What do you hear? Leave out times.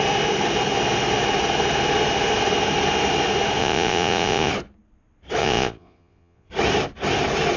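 Electric drill boring a wide countersink hole into a wooden bench top: a few short bursts as it starts the cut.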